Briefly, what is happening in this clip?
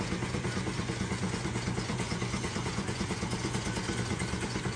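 A.D. Baker steam traction engine working under load, its exhaust chuffing in a fast, even beat over a steady low hum of the belted threshing machinery.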